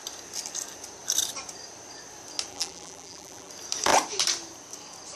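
Scattered light clicks and taps of small plastic toy figurines and the phone being handled on a hard tabletop, with one louder knock about four seconds in.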